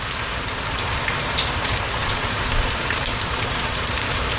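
Batter-coated cauliflower florets deep-frying in hot oil: a steady sizzling hiss with dense crackles and pops. This is the first frying of a double fry, which half-cooks the florets.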